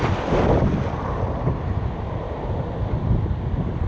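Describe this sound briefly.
Small ocean waves breaking and washing around a microphone held at water level, with wind buffeting the microphone in low rumbles.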